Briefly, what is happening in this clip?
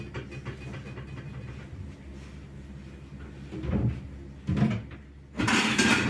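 Steel pots and lids clattering as they are handled.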